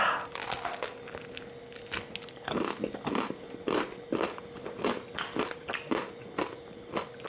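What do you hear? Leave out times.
A person biting and chewing a rolled rice-paper snack.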